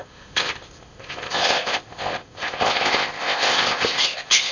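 Plastic bag of styrene model-kit parts rustling as it is handled and lifted out of a cardboard box, after a couple of light clicks of plastic parts in the first second.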